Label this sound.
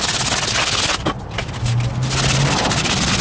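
sandpaper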